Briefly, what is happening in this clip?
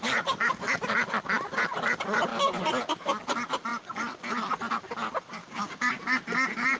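A flock of domestic waterfowl calling rapidly and continuously.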